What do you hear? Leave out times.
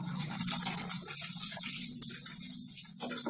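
Sabudana pakoras deep-frying in hot oil, a steady sizzle, with a slotted steel spatula knocking and scraping against the pan now and then as they are turned. A low hum runs underneath for much of it.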